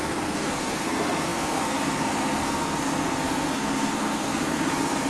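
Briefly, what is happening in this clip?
A machine running steadily, a constant hum with a continuous noisy hiss that holds the same level throughout.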